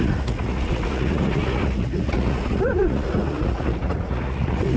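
Wind buffeting the microphone and tyres running over a dirt trail as a hardtail mountain bike descends at speed. A brief rising-and-falling tone comes about two and a half seconds in.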